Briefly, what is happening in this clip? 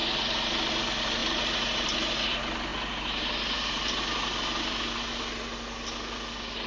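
Mercedes-Benz Arocs truck engine, converted to run on CNG and diesel, idling steadily.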